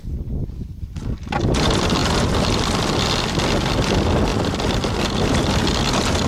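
Go-kart running, its noise rising sharply about one and a half seconds in and dropping back near the end.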